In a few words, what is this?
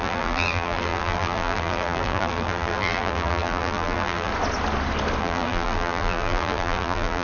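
birds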